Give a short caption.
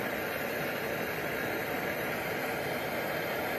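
MAPP gas torch flame burning with a steady hiss while it heats a copper-to-brass valve joint for soft soldering.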